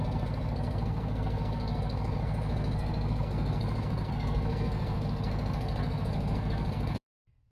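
A boat's engine running steadily with a low, rapid pulse, heard from the deck while under way. It cuts off abruptly near the end.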